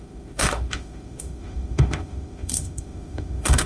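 Small metal coin charms clicking and clinking against one another as they are picked out of a loose pile by hand. There are about five light, separate clicks spread over a few seconds.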